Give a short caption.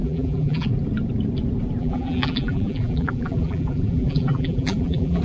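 Water lapping against a small outrigger boat's hull: a steady low rumble with irregular small clicks and splashes.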